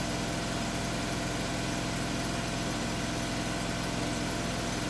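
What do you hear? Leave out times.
An engine idling steadily.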